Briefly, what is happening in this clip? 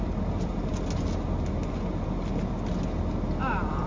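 Steady low rumble and hiss inside a vehicle cabin with the engine running.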